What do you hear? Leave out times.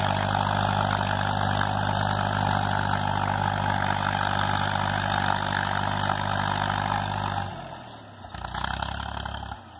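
Fiat 450 (U445) tractor's diesel engine running steadily under load while ploughing grassy ground.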